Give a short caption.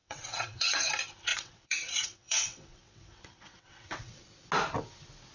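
A metal spoon scraping and knocking against a stainless-steel saucepan as soft boiled red lentils are scraped out into a bowl. The scrapes and knocks come in a broken series.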